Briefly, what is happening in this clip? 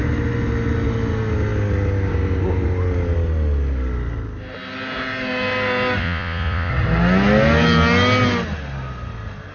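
Snowmobile engine running under load up a hill, its pitch rising and falling as the throttle is worked.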